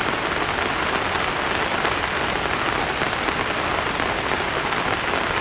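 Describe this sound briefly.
Rain falling steadily in a forest, an even hiss that does not let up, with faint short high chirps now and then.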